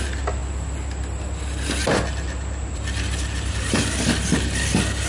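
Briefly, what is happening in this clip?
3D-printed 4WD RC pickup truck driving on a hard tabletop: its motor and plastic geared drivetrain run in short bursts of whirring and clattering, with sharp clicks and knocks as the tyres and body hit the surface and tiles.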